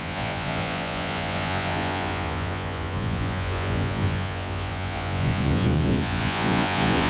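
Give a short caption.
Steady low engine drone under a constant high-pitched whine and a wash of outdoor noise.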